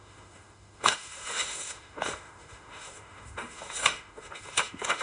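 Paper rustling and crinkling in several short bursts as an envelope is opened and handled.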